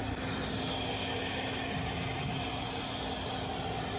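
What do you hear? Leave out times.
Ncan CNC router spindle running steadily while its bit cuts grooves into a wood board.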